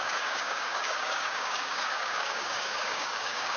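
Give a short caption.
Tinplate O-scale model trains running on metal track: a steady rattling rumble of wheels.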